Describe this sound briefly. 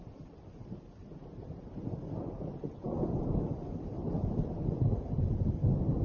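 Thunder rolling over rain.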